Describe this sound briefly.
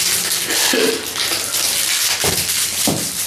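Rustling handling noise close to the microphone, with a few soft knocks, as a fabric sleeve brushes against it.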